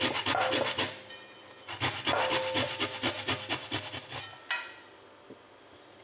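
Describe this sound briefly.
Garlic cloves being grated on a stainless-steel hand grater: bursts of rapid rasping strokes with short pauses between.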